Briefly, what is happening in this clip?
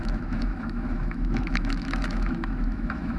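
Car driving on a wet road in rain: steady tyre and wind noise, with many small ticks of raindrops hitting the GoPro.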